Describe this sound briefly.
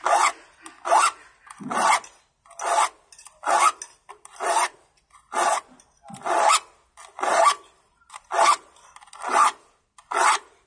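Slim hand file rasping across the teeth of a wood-cutting handsaw, the teeth being sharpened.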